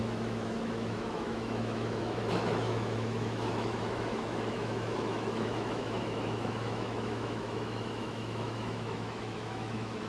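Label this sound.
subway train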